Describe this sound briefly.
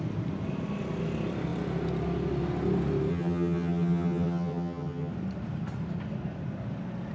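Road traffic: vehicle engines running steadily.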